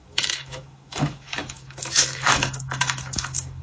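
Plastic toy accessories being handled and pulled out of their plastic packaging: a run of light, irregular clicks and crinkles, over a low steady hum.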